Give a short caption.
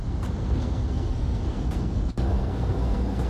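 A car ferry's engines rumble steadily while wind blows across the microphone on the open deck.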